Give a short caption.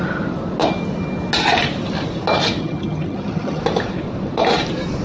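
Metal slotted skimmer scraping and knocking against a metal kadhai as almonds are stirred and lifted out of hot ghee, about a dozen irregular clanks and scrapes over a faint sizzle.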